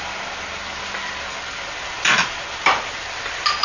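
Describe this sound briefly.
Metal spoon and fork clinking and scraping against a glass jar and a metal pan as thick sauce is spooned out: scattered sharp taps with quiet gaps between.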